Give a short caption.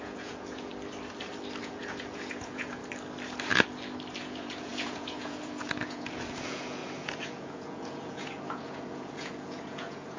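Dogs and a cat gnawing raw oxtail bones: scattered wet clicks and crunches of teeth on bone.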